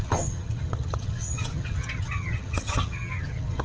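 Birds chirping faintly in short calls, with a few brief scratchy rustles, the strongest about three seconds in, as ripe palmyra palm fruit fibres are pulled apart by hand.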